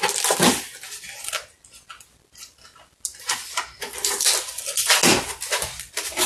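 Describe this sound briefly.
A cardboard shipping box being torn open by hand: several bursts of tearing and rustling with short quiet pauses between them.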